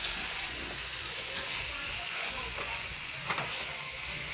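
Pepper taco filling sizzling in a frying pan as a spatula stirs and scoops it, a steady hiss with two short clicks of the spatula against the pan about three and a half seconds in.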